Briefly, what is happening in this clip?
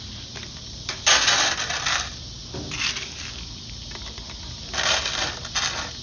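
Popcorn kernels popping inside a steel popcorn popper with a perforated lid, shaken over a wood fire.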